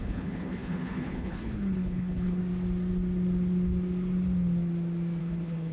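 Triple outboard motors on a center-console boat running at speed in a steady drone that drops in pitch twice as the boat passes and heads away, over a low rumble of wind on the microphone.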